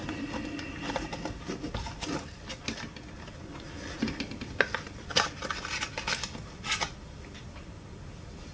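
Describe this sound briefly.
Plastic body shell and gear mechanism of a Duracell drumming bunny toy clicking and knocking as they are handled and pulled apart.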